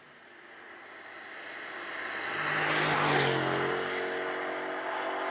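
Aston Martin Vantage AMR's twin-turbo V8 driving past with tyres hissing on a wet road. The sound builds as the car approaches and peaks as it passes, about three seconds in. The engine note then drops slightly in pitch and fades as the car pulls away.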